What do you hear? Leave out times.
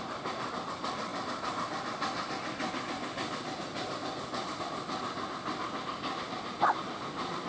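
Heritage railway train approaching unseen behind trees: a steady running noise.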